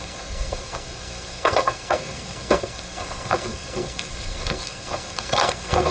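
Foil trading-card packs being taken out of a cardboard box and handled: a string of light crinkles and taps, the clearest about one and a half seconds in, around two and a half seconds in and near the end.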